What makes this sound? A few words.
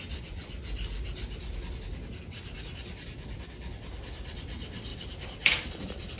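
pencil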